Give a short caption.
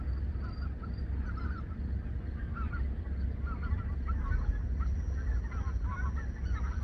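A large flock of migrating wild geese calling as it flies over.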